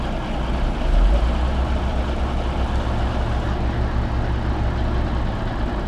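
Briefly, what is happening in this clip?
Heavy diesel engines running steadily as a log truck sits and a hydraulic log loader works logs onto it.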